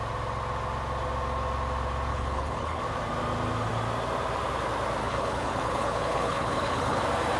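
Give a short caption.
Red KiHa 47 diesel railcar's engine running at the platform.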